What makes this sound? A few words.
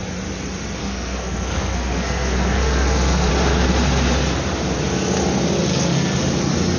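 vehicle engine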